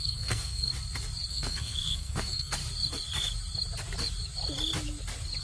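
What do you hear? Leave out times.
Insects chirping in a high, pulsing trill.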